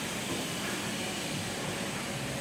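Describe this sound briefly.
Town street ambience: a steady background of traffic and faint distant voices.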